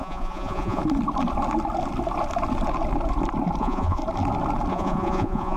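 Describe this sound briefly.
Underwater sound picked up by a submerged camera.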